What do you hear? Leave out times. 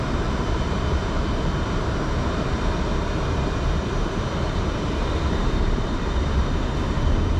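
Staten Island Railway train running: a steady, loud rumble and roar of wheels on rails and traction motors, with faint steady whining tones above it.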